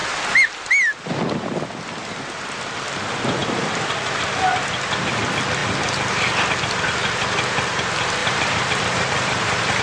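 Steady heavy rain falling on a street, with two short high-pitched chirps about half a second and a second in. An auto-rickshaw's small engine is heard under the rain as it draws up.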